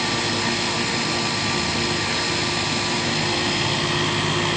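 A steady machine drone with a constant hum, even in level and unchanging in pitch.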